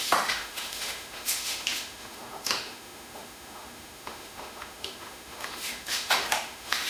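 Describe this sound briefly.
Irregular clicks, taps and rustles of hands handling a model airplane and its wiring, with a faint steady hum underneath.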